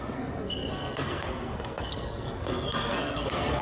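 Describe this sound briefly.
Badminton rackets hitting a shuttlecock during singles rallies, sharp cracks at irregular intervals throughout, in a large echoing gymnasium with people talking on nearby courts.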